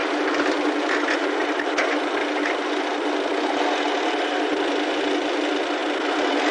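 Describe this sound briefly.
Steady engine drone from road and rail traffic.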